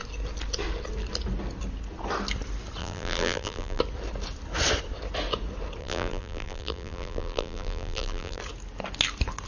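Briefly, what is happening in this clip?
Close-miked eating sounds: chewing, biting and wet mouth clicks as rice and curry are eaten by hand, over a steady low hum.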